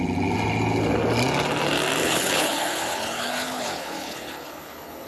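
Two drag-racing cars, one a Chevrolet Camaro, held at high revs on the start line, then launching and accelerating away with rising engine pitch. A gear change comes about three and a half seconds in, and the sound fades as they pull away down the track.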